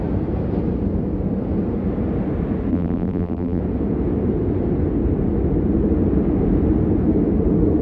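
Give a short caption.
Strong wind blowing, a steady low rushing rumble.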